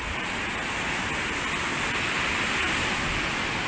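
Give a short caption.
Heavy ocean surf breaking over volcanic rocks.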